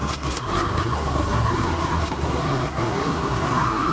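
A fork whisking eggs in a steel bowl, rapid metallic clicks at about five strokes a second that stop within the first second. A steady low rumbling background noise follows.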